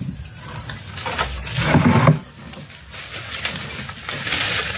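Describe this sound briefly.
Large wire-mesh fish trap being hauled up out of a river beside a wooden boat.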